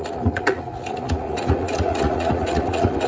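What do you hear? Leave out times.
Electric sewing machine running steadily, stitching hook-and-loop tape onto vinyl.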